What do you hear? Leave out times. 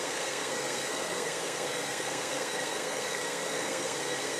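nCube MediaCube video-on-demand server running while it boots: a steady, loud rush of cooling-fan noise with a thin, high, steady whine on top.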